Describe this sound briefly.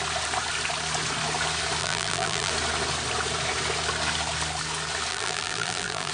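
Spring water running from a metal spout and splashing steadily onto wet paving stones and a drain grate.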